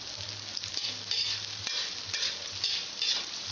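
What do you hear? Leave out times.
Sliced red onions and garlic sizzling in hot oil in a metal wok, with a steady hiss. A metal spatula scrapes and clicks irregularly against the pan as they are stirred.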